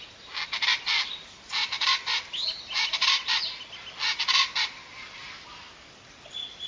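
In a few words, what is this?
bird calls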